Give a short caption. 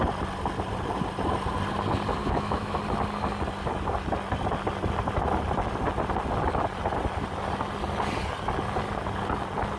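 Honda Dio AF68 scooter's air-cooled four-stroke engine running steadily while riding at around 20 to 30 km/h.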